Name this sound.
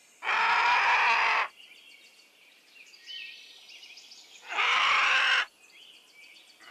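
vulture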